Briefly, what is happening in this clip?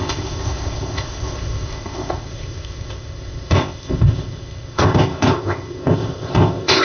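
Metal clinks and knocks of a stainless-steel Turkish double teapot being handled as tea is brewed: a few single knocks.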